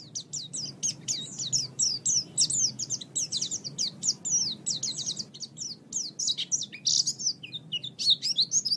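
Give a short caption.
White-eye (pleci) singing.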